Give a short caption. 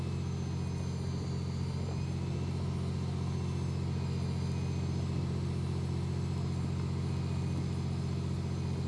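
Fishing boat's engine running with a steady low drone.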